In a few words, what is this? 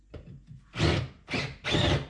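drill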